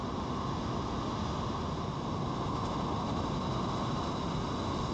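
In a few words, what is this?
background noise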